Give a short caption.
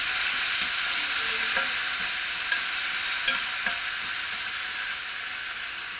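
Chopped tomato sizzling in hot oil with mustard seeds and cumin in a stainless steel pan, a dense hiss that slowly dies down as it goes, with a few light clicks of a spatula against the pan.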